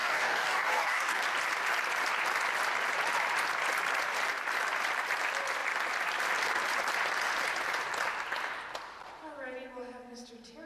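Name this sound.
applause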